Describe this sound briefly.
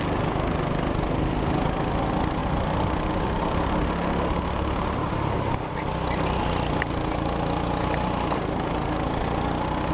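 200cc go-kart engine running flat out around the track. Its note rises and falls over the lap as the throttle is worked through the corners.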